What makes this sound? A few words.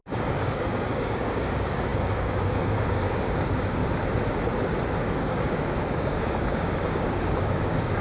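whitewater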